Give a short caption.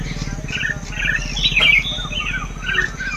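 A group of common (Indian) mynas calling: many short chirps and whistles, one after another and overlapping, over a thin steady high whine.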